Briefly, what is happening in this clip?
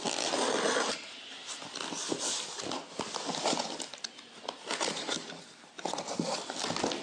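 Box cutter slicing through packing tape on a cardboard box.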